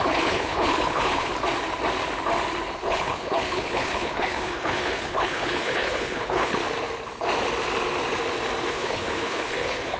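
A KitchenAid food processor's motor running as it purees steamed carrots and liquid into soup. It starts abruptly, runs steadily and stops near the end.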